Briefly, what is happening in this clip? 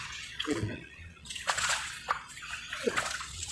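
A hooked snakehead thrashing at the surface of shallow swamp water as it is reeled in, making irregular splashes in quick surges.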